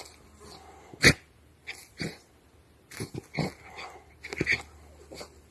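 A Jack Russell Terrier breathing and snuffling in short bursts while it rolls and rubs its back in loose earth, with rustling of soil and dry leaves under it; the loudest burst comes about a second in.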